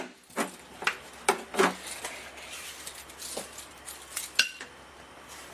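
Sharp metallic clinks and clanks as an anti-chatter belt is stretched and fitted around a brake drum on a brake lathe: about six in quick succession at the start, then handling noise and one more clink near the end.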